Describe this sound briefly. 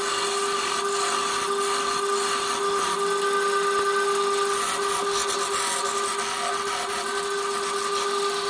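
Electric wood lathe running with a steady motor hum while a turning gouge cuts the spinning wooden bowl blank. The scraping hiss of the cut swells and eases as the tool is worked.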